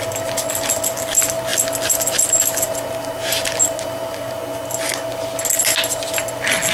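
Light, scattered clicks and rattles of a plastic collar unit and its strap being handled and threaded by hand, over a faint steady hum.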